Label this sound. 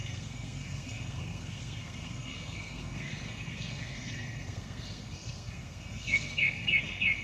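animal chirps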